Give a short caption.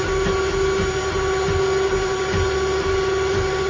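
Anycubic FDM 3D printer running mid-print with its enclosure door off: a steady hum with fainter higher tones over it, and a low whirr that shifts in short pulses as the stepper motors move the head and bed.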